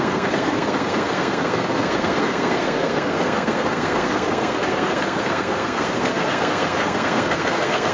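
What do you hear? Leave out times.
Steam locomotive running at speed, heard from a vehicle pacing it alongside: a steady, dense rush of locomotive exhaust and running noise blended with road and wind noise.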